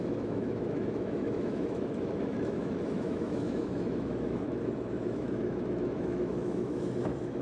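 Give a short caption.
A diesel locomotive idling with a steady rumble as a small vertical-boilered steam tram engine, Cockerill No 8, moves slowly past on the yard track.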